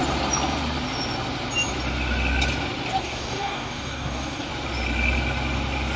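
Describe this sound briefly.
Heavy diesel construction machinery running steadily.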